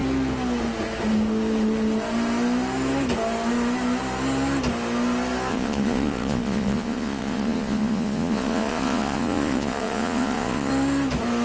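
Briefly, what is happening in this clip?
BMW E30 M3's four-cylinder engine heard from inside the cabin at high revs under full throttle. Its pitch climbs through the gears and falls back on each shift or lift.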